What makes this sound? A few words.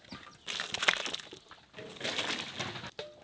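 pouring pulp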